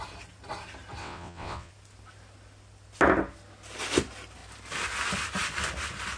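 Lug nut being unscrewed by hand from a freshly pressed-in wheel stud on a loose wheel hub: metal threads scraping and clicking. A louder knock comes about three seconds in and a sharper click a second later, then a steady scratchy rasping.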